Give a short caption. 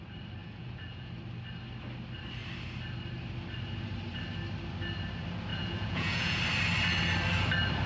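Diesel locomotives of a CSX freight train approaching, their engines' low rumble growing steadily louder.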